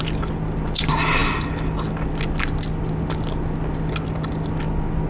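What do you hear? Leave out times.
Big League Chew bubble gum being chewed and smacked.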